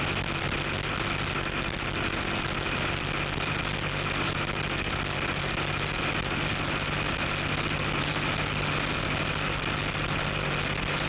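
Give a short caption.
A race boat's Chevrolet engine running steadily on board at an even, held-back throttle, over a constant rush of wind and water. The engine is being kept at reduced speed because of an oil pressure problem.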